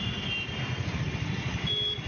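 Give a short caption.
Dense, slow-moving city traffic: a steady rumble of car, truck and motorbike engines, with vehicle horns honking again and again throughout.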